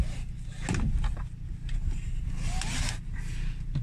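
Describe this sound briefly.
Seatbelt being drawn out and buckled in a parked car: a soft sliding rustle of the webbing and a few sharp clicks.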